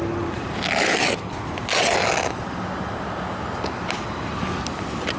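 Canvas knife roll being unfolded and its flaps opened: two brief rustling swishes of heavy fabric about a second apart, then a couple of light clicks.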